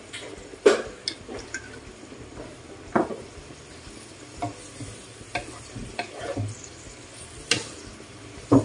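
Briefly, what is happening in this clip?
String beans and pork frying in a wok with oyster sauce, a steady sizzle with scattered clicks and knocks from utensils against the pan.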